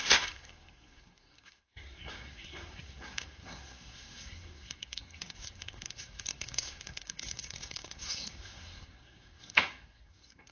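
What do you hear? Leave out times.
Several short kitchen clips cut together, with clicks and wet handling sounds.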